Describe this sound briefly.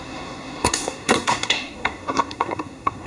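Snap ring pliers and a steel snap ring clicking and snapping as the ring is worked onto a shaft end in a T5 transmission's aluminium case. The clicks come irregularly.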